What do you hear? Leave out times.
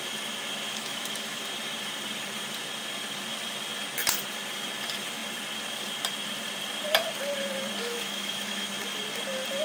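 Curry simmering in a pan on a gas hob, a steady hiss, with scattered sharp clicks and taps of a wooden spoon against the pan as it is stirred.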